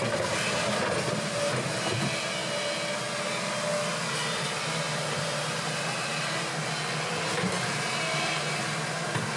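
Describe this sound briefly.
Hitachi compact excavator working: its diesel engine runs steadily with a shifting hydraulic whine as the boom and bucket move, and short knocks from the bucket and linkage come now and then.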